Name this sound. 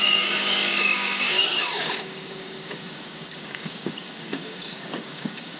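electric motor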